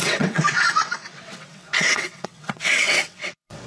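A bin lid clattering with a knock as a kitten falls into the round bin, followed by a person laughing in two short bursts.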